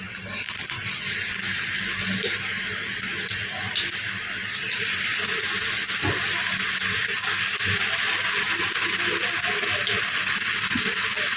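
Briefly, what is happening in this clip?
Batter-coated cauliflower pakoras deep-frying in hot oil in a karahi.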